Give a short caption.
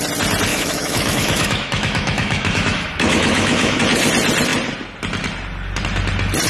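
Pneumatic impact wrench hammering on a front wheel hub's axle nut, a rapid rattling run of blows in long bursts.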